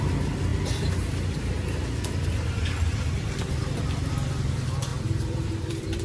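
Street traffic: motor vehicle engines running with a steady low rumble, and scattered light clicks and knocks.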